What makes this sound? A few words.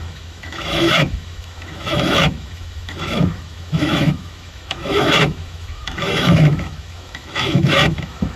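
file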